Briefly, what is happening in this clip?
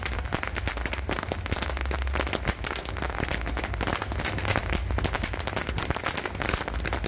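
Beehive rocket barrage (fengpao): hundreds of small bottle rockets firing and bursting at once, their bangs and pops merging into one unbroken crackle that does not let up.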